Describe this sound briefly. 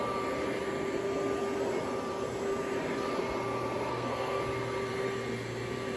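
Kirby Heritage upright vacuum cleaner running steadily as it is pushed over a rug: a continuous motor whine over a rushing of air, with a deeper hum that comes and goes several times.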